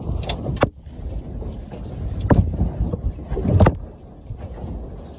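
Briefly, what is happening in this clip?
Steady rushing of wind and water aboard a small open fishing boat at sea, broken by a handful of sharp knocks.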